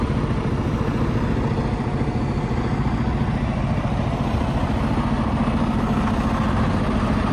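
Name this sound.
truck engine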